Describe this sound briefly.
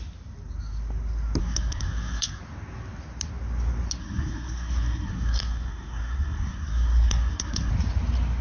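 Spyderco Para 3 folding knife being worked open and shut, giving about a dozen sharp metallic clicks at irregular intervals as the blade snaps out and the compression lock engages and releases, over a low rumble of handling.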